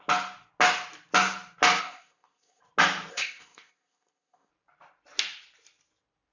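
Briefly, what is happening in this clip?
Kitchen knife cutting through peeled angled luffa onto a plastic cutting board.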